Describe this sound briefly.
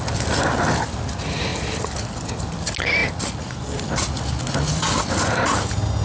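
Gloved hands pushing and pressing loose potting soil around a replanted plant in a plastic pot: soft, scattered rustling and scraping of soil and leaves.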